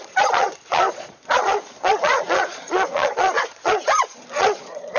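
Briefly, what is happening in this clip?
Catahoula dogs baying at a cow.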